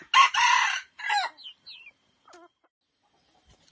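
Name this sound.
rooster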